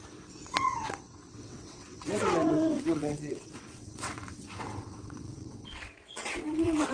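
An animal gives one drawn-out call, falling in pitch, about two seconds in, after a sharp click with a short falling chirp. Voices begin near the end.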